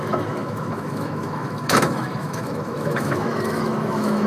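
Changi Airport Skytrain people mover running, heard from inside the car: a steady rumble along the guideway with one sharp knock about two seconds in. A steady low hum comes in after about three and a half seconds as the train pulls into the station.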